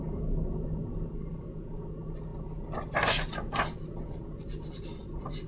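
Low steady hum with a short scratchy rustle of paper about two and a half seconds in and a few lighter rustles near the end, as sheets are handled.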